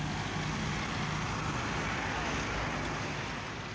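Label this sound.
truck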